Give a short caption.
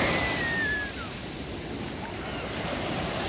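Small surf waves breaking on a sandy shore and washing up the beach.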